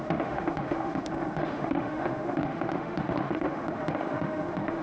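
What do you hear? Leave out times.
Aerial firework shells bursting in quick succession.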